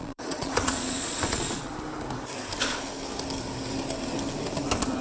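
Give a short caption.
Model railway running.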